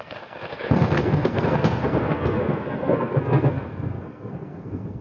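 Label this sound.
boom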